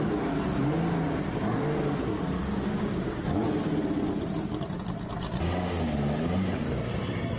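Air-cooled flat-six engine of a classic Porsche 911 rally car being revved at low speed, its pitch rising and falling again and again as the throttle is blipped.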